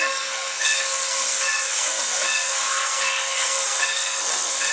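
Steam locomotive standing at the platform, venting steam with a loud, steady hiss that swells about a second in, over a steady high whine.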